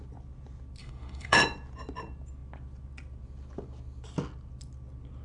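Close-up eating sounds of a person chewing cake, with light clicks of a metal fork against a small plate. About one and a half seconds in, one louder, sharp clink rings briefly.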